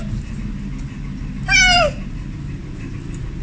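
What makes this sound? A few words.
kitten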